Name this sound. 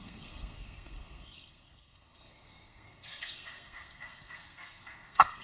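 wild turkey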